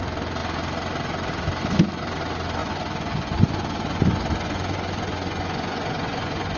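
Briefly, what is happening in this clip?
Tractor diesel engine running steadily while its front loader handles logs.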